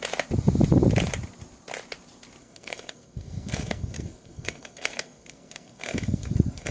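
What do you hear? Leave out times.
Plastic Wolf Tooth Cube, a skewb-type twisty puzzle, being turned by hand.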